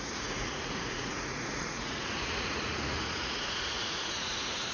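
Steady hiss of a strong water jet from a garden hose spray gun, fed by a pump drawing from a hand-drilled well during a flow test; it steps up slightly just after the start and then holds even.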